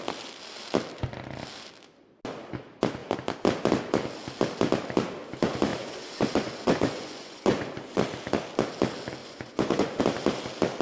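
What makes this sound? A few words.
fireworks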